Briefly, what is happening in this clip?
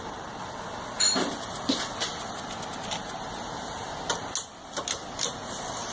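Hydraulic 2-ton bottle jack on a tincture press being pumped by hand under load: scattered metallic clicks and knocks from the steel handle and jack, about eight in all, over a steady background noise.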